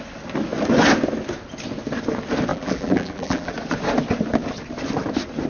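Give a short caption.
Heavy waterproof fabric of a motorcycle dry saddlebag rustling and crinkling as a stiff plastic stiffener plate is wrestled out from inside, with scattered sharp clicks and knocks.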